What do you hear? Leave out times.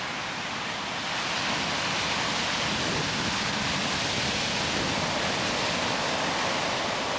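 Rough ocean surf breaking on a beach.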